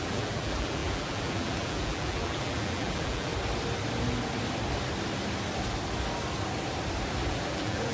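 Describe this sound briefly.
Water of an indoor ornamental fountain splashing into its basin: a steady, even rush with no let-up.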